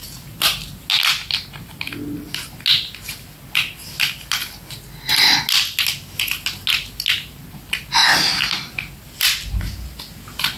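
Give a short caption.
Small plastic interlocking building blocks clicking and clacking as they are handled, snapped together and pulled apart, in an uneven run of sharp clicks.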